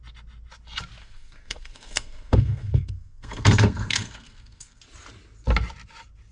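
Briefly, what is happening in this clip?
Hand work on a thin wooden board: irregular rubbing and rasping scrapes with short knocks now and then, as tools and the board are handled.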